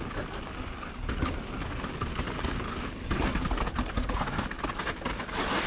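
Mountain bike ridden fast down a rough dirt and stone forest trail: tyres crunching over loose ground, with the frame and parts rattling and knocking over bumps, and wind noise on the bar-mounted camera. It grows louder toward the end.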